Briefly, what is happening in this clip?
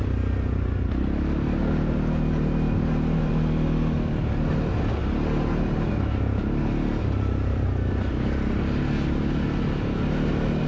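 ATV engine running under changing throttle, its pitch rising and falling repeatedly as it revs up and eases off.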